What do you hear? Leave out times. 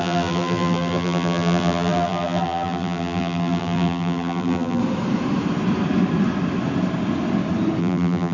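Keihan 9000-series electric train pulling away from the platform.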